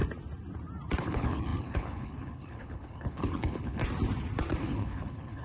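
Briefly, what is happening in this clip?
Aerial fireworks shells bursting overhead: about a dozen sharp bangs at uneven intervals, some in quick clusters, over a continuous low rumble.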